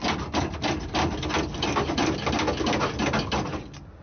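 Rapid run of metallic scraping clicks from a screwdriver working against sheet metal under a truck's dashboard, going for about four seconds and then stopping, with one sharp click near the end.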